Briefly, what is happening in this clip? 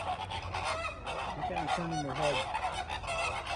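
A loud, dense chorus of many birds calling at once in a honking flock.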